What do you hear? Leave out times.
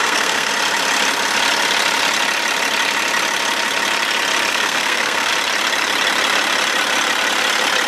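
Caterpillar 475-horsepower diesel truck engine idling steadily, heard close up.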